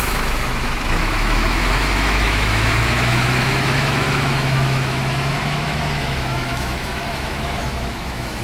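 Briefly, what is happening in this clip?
Karosa B931E city bus's diesel engine idling at a stop.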